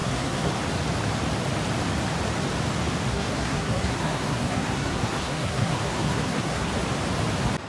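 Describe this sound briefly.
Rainforest ambience.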